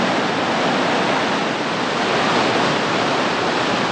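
Floodwater released from a dam rushing and churning through rapids: a loud, steady rush of turbulent water.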